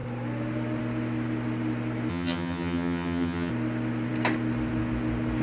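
A steady low mechanical hum of several held tones, slowly growing louder, with a faint click in the middle and another about two-thirds of the way through.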